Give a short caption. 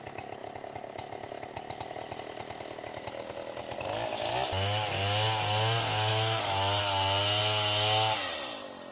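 Chainsaw cutting into the trunk of a large tree: the engine revs high under load in three long bursts, dropping back to a low idle between them.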